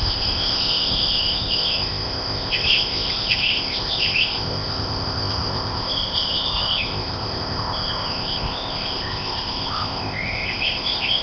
Shuishang Ln., Puli Township - early morning
early morning, Sounds of various birds
Zoom H2n MS+XY